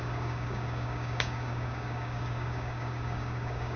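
Steady low electrical hum and hiss of a webcam recording's background noise, with one sharp click about one and a half seconds in.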